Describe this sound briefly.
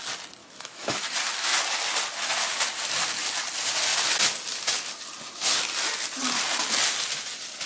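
Tissue paper rustling and crinkling as a gift box is unpacked.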